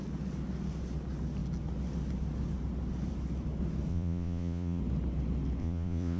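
Wind buffeting the camera microphone: a steady low rumble under an even rushing noise, setting in right at the start.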